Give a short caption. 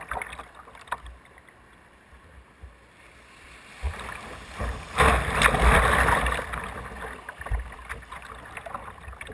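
Whitewater rushing and splashing around a kayak's bow as it runs rapids, heard close up from a camera on the deck.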